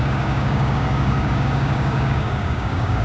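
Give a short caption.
Bizon Rekord Z058 combine harvester running steadily with a strong low engine hum.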